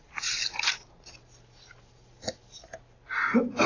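A man coughing near the end, after a short breathy sound about half a second in and a couple of faint clicks.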